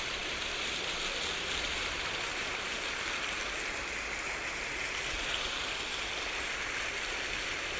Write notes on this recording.
hard to believe by this not current google snapshot, but here will appear a modern fountain archiecture next to a tram stop, soundmap d: social ambiences/ in & outdoor topographic field recordings